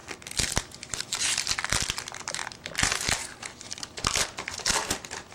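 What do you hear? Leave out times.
Foil wrapper of a 2010 Bowman Chrome baseball card pack crinkling and tearing as it is worked open by hand.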